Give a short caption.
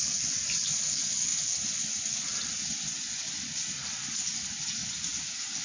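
Chopped green vegetables sizzling in oil in a frying pan on a camp stove, a steady high hiss that slowly fades.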